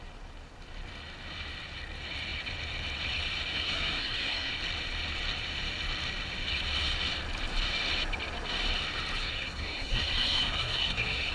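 Dirt bike engine running under way, its high-pitched drone rising in level about one and a half seconds in and staying strong, over a steady low rumble.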